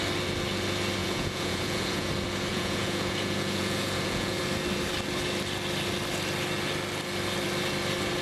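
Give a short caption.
Vehicle engine running at a steady, unchanging pitch, heard from on board while driving.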